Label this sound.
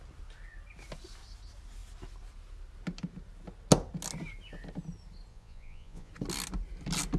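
ratchet wrench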